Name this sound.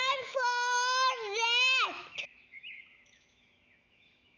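child singing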